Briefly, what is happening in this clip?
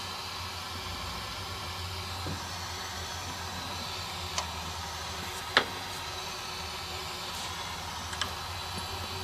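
Steady low machine hum and hiss of a machine shop, with a few light metallic ticks as a workpiece is nudged into position under an end mill in a milling vise.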